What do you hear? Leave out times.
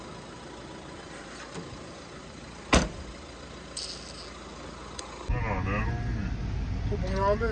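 Car being readied to leave: a steady outdoor background.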